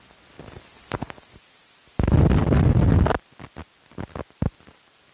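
Optical soundtrack noise of old film running through a splice and countdown leader: scattered pops and clicks, with one loud burst of rough noise about one and a half seconds in that lasts just over a second.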